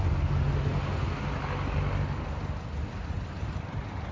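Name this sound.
excavator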